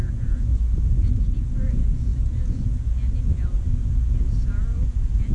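Wind buffeting an action camera's microphone: a steady, fluctuating low rumble that covers the scene, with faint distant voices under it.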